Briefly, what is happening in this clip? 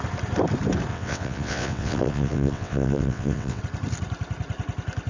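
Motorcycle engine running while riding along a rough dirt track.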